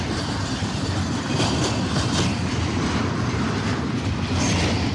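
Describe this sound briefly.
Double-stack intermodal freight train's well cars rolling past close by: a loud, steady low rumble of steel wheels on rail.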